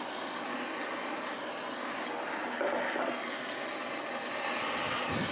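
Hand-held propane torch burning with a steady hiss, preheating the shaper's bearing hub before brazing. The sound starts abruptly about a third of half a second in.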